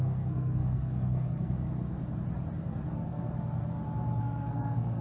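Mercedes-Benz Citaro G articulated bus's OM457hLA straight-six diesel running with a steady low hum that slowly grows quieter. From about halfway a thin whine joins, drifting slightly down in pitch.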